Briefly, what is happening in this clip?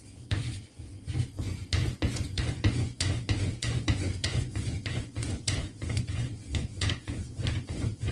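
A long, thin wooden rolling pin (oklava) rolling back and forth over lavash dough on a floured board, making a continuous run of rubbing and light wooden clatter with a low rumble.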